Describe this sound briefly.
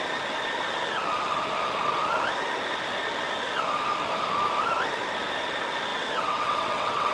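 Shark Rotator upright vacuum running on shag carpet.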